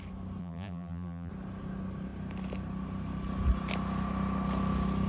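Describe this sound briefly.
Insects chirring steadily with an even, rapid pulse.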